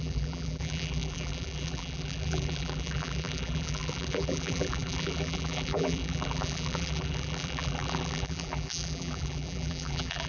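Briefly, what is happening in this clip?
Firewood and dry twigs being handled and laid into a metal drum stove as a small wood fire is lit: scattered light clicks and knocks.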